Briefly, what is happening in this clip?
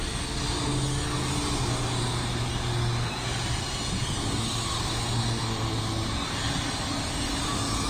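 Hydraulic pump of a pickup-mounted motorcycle lift running with a low, steady hum as it raises and levels a trike motorcycle onto the truck bed, over a constant rushing noise. The hum's pitch shifts slightly a few times.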